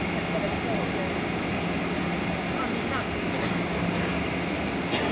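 Steady cabin noise of a Boeing 737-800 taxiing on its CFM56 engines at low thrust: an even rushing hum with a low drone that fades out about four and a half seconds in.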